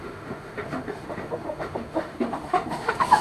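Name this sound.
chicken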